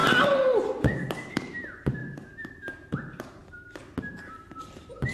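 Thin sticks tapping a taut rubber balloon in a run of taps. A high whistling tone is held between the taps and steps to a new pitch with each one, often dropping away at its end. A short gliding vocal cry opens it.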